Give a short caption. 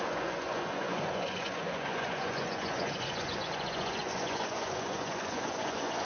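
Large-scale garden-railway model trains running: a steady rushing noise of locomotives and a goods train of wagons rolling on the track.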